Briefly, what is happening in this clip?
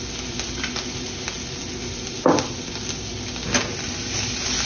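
Minced garlic and ginger sizzling in sesame oil in a frying pan, a steady hiss with a few light ticks.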